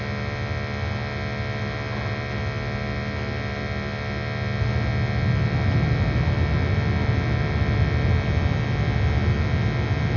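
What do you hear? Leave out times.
Lennox gas furnace running under a combustion test.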